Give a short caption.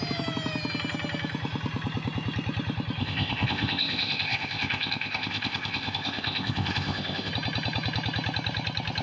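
Single-cylinder diesel engine of a two-wheel hand tractor running under load as it pulls a plough through dry, weedy paddy soil, with a steady fast firing beat.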